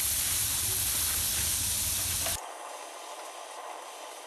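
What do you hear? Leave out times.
Meat sizzling on a hot grill grate over wood coals.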